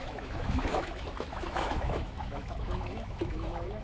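Seawater lapping and sloshing against the rocks at the waterline, with a few brief knocks and rustles from handling close by.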